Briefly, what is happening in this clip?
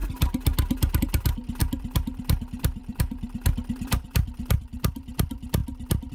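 1921 Petter M 2.5 HP two-stroke stationary oil engine running steadily, a regular rapid train of sharp exhaust beats heard close to the open end of its exhaust pipe.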